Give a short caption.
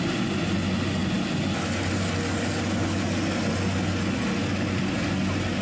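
Combine harvester running in a steady, unbroken drone from its heavy engine and machinery.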